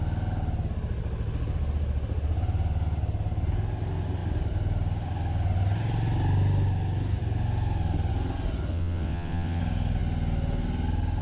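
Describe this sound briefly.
Motorcycle engine running on the move, its pitch rising and falling with speed over heavy low rumble.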